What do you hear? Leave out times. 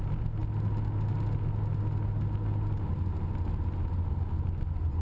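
1980 Corvette's 305 V8 heard from inside the cabin while driving.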